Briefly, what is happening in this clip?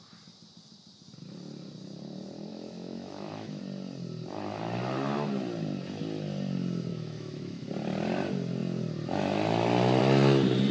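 Honda XR100R dirt bike's single-cylinder four-stroke engine revving up through the gears in repeated rising sweeps as it rides past.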